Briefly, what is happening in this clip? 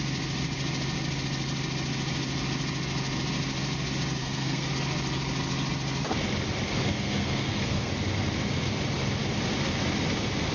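Helicopter engine and rotor noise heard from inside the cabin: a steady low hum at a constant pitch over a rushing bed, with abrupt jumps in tone a few times.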